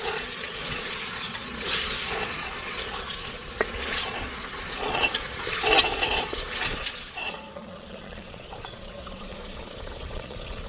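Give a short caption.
Beef frying and sizzling in an aluminium pot over a campfire, stirred with a utensil that scrapes and clinks against the pot.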